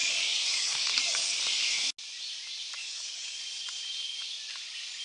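A steady, high-pitched chorus of forest insects such as cicadas and crickets. It cuts out for an instant a little over one and a half seconds in and comes back quieter, with a few faint ticks.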